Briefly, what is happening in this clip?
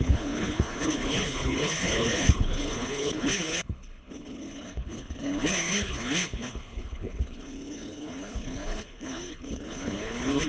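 Dirt bike engine heard from the rider's seat, revving up and down through the gears over a bumpy trail.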